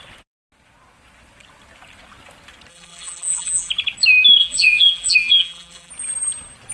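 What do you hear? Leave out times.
Songbirds singing.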